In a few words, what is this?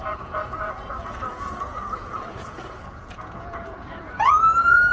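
siren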